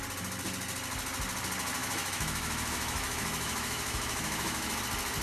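Diesel engine of a 15 kVA self-start generator set running with a steady, pulsing low beat. It grows heavier and fuller about two and a half seconds in.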